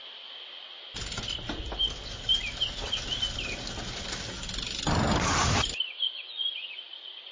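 Child's bicycle freewheel ratcheting as the bike rolls, swelling into a louder rush that cuts off sharply about five and a half seconds in. Birds chirp faintly throughout.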